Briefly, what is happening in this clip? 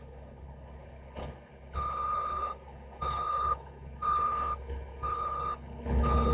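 Bobcat S630 skid-steer loader's diesel engine running under a tree-spade attachment, with occasional sharp metal knocks.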